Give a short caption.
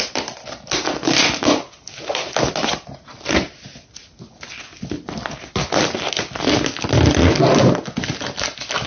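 Protective plastic film being peeled off a new skateboard deck, crinkling and tearing in irregular bursts.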